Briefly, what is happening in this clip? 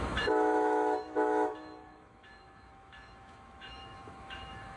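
Amtrak passenger train behind a Siemens ACS-64 electric locomotive rolling past.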